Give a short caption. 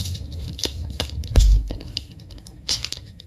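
Plastic candy wrappers and cellophane shrink-wrap crinkling and tearing as they are pulled off, in several long bursts.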